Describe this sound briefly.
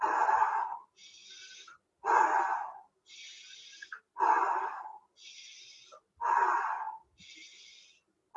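A man breathing deeply in a steady cycle.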